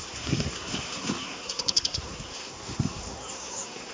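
Wild birds calling: several downward-sliding whistles and a quick run of about six short notes about two seconds in. Irregular soft low thumps and rustles sit underneath.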